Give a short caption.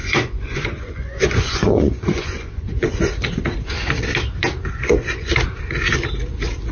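Hands working at the underside of a car hood.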